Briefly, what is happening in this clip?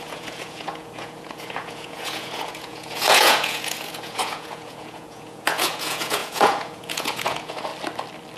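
Cardboard shipping box being torn apart by hand, with crinkling brown packing paper: a series of rips and crinkles.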